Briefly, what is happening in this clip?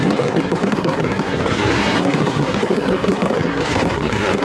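A barrage of ground-fired fireworks.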